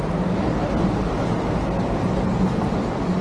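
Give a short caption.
Steady vehicle running noise: a low engine hum under a constant rushing noise.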